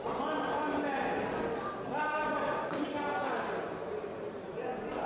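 Voices shouting from ringside in a large, echoing sports hall during an amateur boxing bout: several drawn-out calls, with a few sharp knocks in between.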